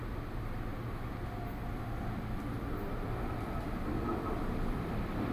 Jingmei Station, Taipei, Taiwan - In the MRT stations
Taipei City, Taiwan, 7 November 2012, 07:56